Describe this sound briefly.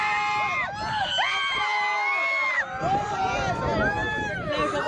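A group of riders on an amusement ride screaming and whooping together, long held screams overlapping one after another.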